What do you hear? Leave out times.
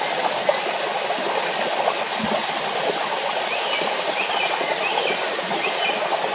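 Small forest waterfall splashing down over rocks into a stream, a steady rush of water, with a few faint high chirps now and then.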